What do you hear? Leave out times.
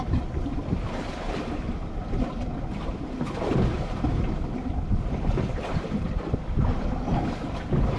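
Wind buffeting the microphone and sea water slapping against a small boat's hull, with irregular low knocks.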